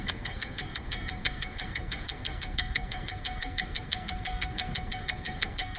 Unnamed Road, Malton, UK - pocket watch ticking ...
pocket watch ticking ... a rotary pocket skeleton watch ticking ... jrf contact mics attached to shell to olympus ls 14 ...